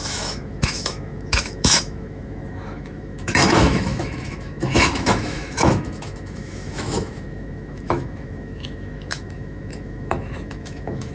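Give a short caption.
Wooden spatula scraping and knocking against a wok as fried rice is scraped out of the pan.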